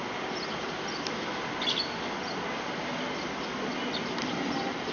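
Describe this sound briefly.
Birds chirping.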